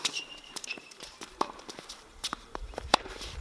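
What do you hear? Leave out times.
Tennis ball struck back and forth by rackets in a rally on a hard court.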